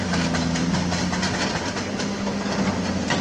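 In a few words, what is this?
rock breaker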